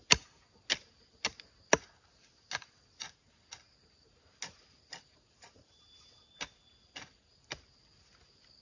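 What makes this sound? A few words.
knocking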